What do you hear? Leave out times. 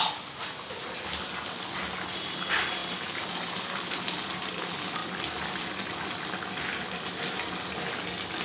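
Metal spatula scraping and knocking against a metal kadai as chicken in yogurt masala is stirred.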